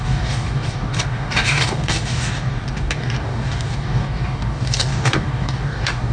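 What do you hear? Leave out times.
Paper stickers being handled and pressed into a spiral-bound paper planner: light crinkling of the sticker sheet and scattered small clicks and taps.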